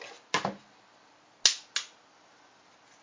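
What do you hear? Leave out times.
Eggs being cracked open over a mixing bowl: a handful of separate sharp taps and cracks with quiet between them.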